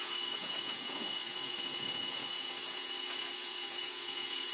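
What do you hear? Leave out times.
Greenworks 2000 PSI electric pressure washer running steadily, its motor and pump whining at a constant pitch. Under the whine is the hiss of the high-pressure water jet spraying against the truck.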